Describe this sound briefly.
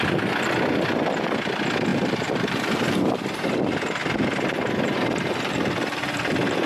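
Farm tractor engine running steadily with frequent sharp clattering knocks.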